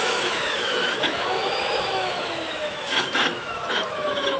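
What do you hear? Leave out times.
Steel rebar clinking and knocking as it is worked on a bending jig.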